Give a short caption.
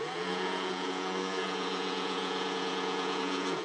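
Renault E-Tech 19 turbocharged V6 hybrid engine of a McLaren MCL34 Formula 1 car doing practice starts.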